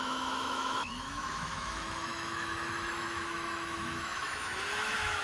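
Corded electric drill running as it bores holes into a wooden roof beam, its motor pitch shifting a few times.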